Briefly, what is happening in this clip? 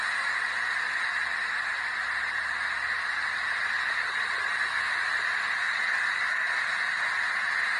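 Steady, loud rushing noise of floodwater, even and unbroken, with no distinct waves or voices.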